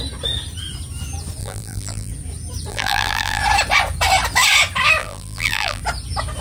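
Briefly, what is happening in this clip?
Brahma chickens clucking in their coop.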